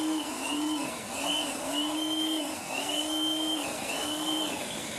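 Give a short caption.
Hand-held electric hammer drill boring upward into a concrete ceiling slab.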